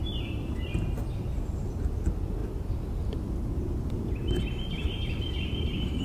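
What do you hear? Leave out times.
A songbird sings bouts of quick, repeated chirping phrases, pausing between them, over steady outdoor background noise with a few faint clicks.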